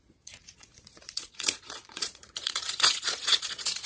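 A Topps Opening Day baseball card pack wrapper crinkling and tearing as it is opened. It starts about half a second in and gets louder after about two and a half seconds.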